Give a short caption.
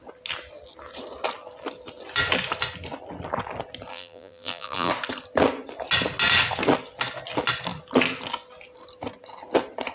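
Close-miked chewing and crunching of a rice meal with crisp fried sides such as dry fish, eaten by hand.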